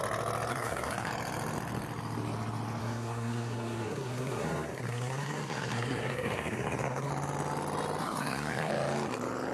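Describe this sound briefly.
Ford F100 trophy truck's engine running, its pitch rising and falling as the revs change.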